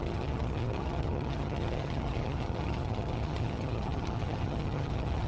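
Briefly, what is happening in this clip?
Steady engine hum and tyre noise on wet pavement, heard from inside a moving vehicle, with rain.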